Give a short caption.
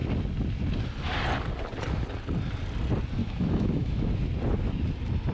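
Wind rushing over the microphone of a mountain bike rolling fast down a dirt singletrack, with steady low rumble and many small knocks from the tyres and bike over the rough trail.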